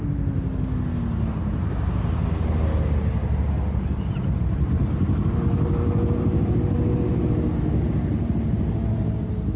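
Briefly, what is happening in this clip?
BMW S1000RR-family inline-four superbikes with Akrapovic exhausts riding past on a highway, several engine notes falling in pitch as each one goes by, over a steady low rumble of engines and traffic.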